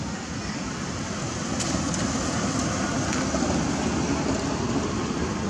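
Steady rushing outdoor background noise with a low rumble, swelling a little after about a second, with a couple of faint clicks.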